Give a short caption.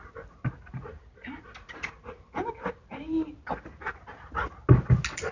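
A dog panting while it moves, with a run of quick clicks and knocks.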